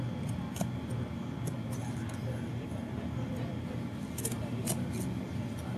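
Large tailor's scissors clipping notches into the seam allowance at the corner of a sewn cloth pocket piece: a few short, faint snips spread out, with a small cluster a little after four seconds in.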